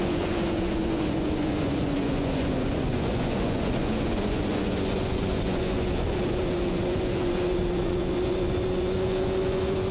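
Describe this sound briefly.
2012 Kawasaki ZX-6R's inline-four engine running on track under heavy wind rush on the helmet microphone.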